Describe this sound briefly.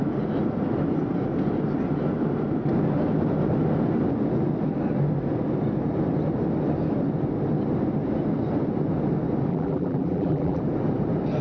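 Steady cabin noise of a Boeing 737-800 in flight.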